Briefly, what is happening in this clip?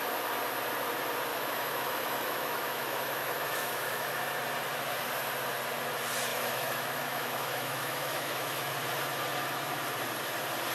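Metra EMD F40PH diesel locomotive and its bilevel commuter cars passing close by.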